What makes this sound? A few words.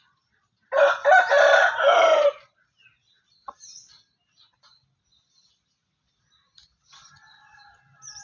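rooster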